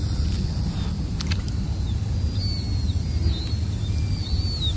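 Outdoor river ambience: a steady low rumble with a few short, high bird chirps from about two and a half seconds in, and a couple of faint clicks about one and a half seconds in.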